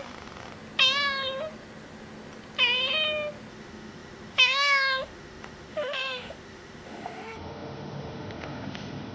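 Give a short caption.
A cat meowing over and over.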